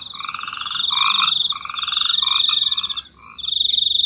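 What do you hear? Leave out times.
Frogs calling at night.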